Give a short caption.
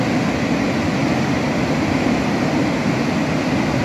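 A gurgling stream running steadily: a constant rush of water.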